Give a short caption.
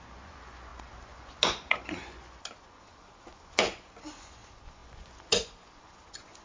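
Cold Steel Trail Hawk tomahawk chopping into a hard, seasoned elm log.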